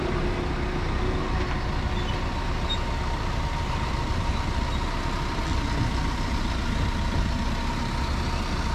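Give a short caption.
A vehicle engine idling, a steady low rumble with a faint steady whine over it.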